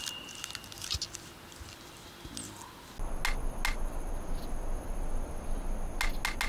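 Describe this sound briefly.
A run of separate animal scenes.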